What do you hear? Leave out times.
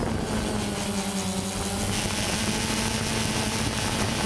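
DJI Phantom 2 quadcopter's electric motors and propellers buzzing in flight, heard up close from the camera slung beneath it. The buzz holds one steady pitch.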